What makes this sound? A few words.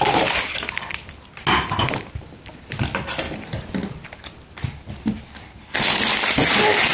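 plastic wrapper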